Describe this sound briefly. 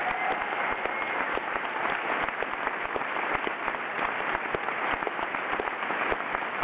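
A large theatre audience applauding, steady and sustained, with a few cheers rising above the clapping.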